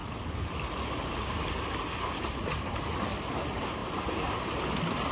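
Steady wash of sea waves against concrete breakwater blocks, a constant rushing noise with no pitched sound in it.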